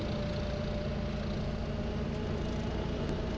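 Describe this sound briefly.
Off-road vehicle engine running steadily at trail-cruising speed, a continuous drone with a low rumble underneath.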